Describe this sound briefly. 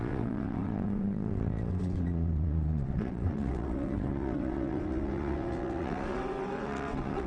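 Race car engine heard from inside the cockpit, revving hard under acceleration, its pitch climbing through the gears with brief dips at each shift.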